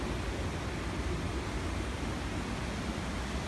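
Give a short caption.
Steady rush of water pouring over a concrete dam spillway, an even noise with a heavy low rumble.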